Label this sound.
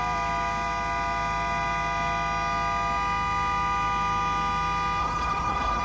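car horn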